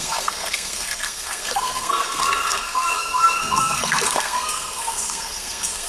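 Forest ambience with trickling water and scattered faint clicks; a wavering high tone holds for about three seconds, starting about one and a half seconds in.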